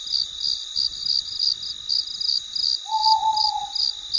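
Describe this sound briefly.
Crickets chirping in a rapid, even pulse, with an owl giving five single short hoots.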